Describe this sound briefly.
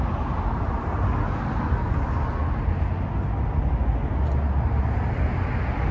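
Steady road traffic noise, a continuous low rumble of passing cars.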